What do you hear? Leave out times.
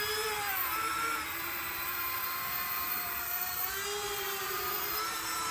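Whine of a 3D-printed drone's 70 mm electric ducted fans in flight during an acceleration run, its pitch rising and falling as the throttle changes.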